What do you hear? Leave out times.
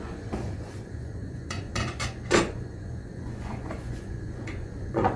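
About seven soft clicks and taps from small objects handled on a table, spaced irregularly over a quiet room background.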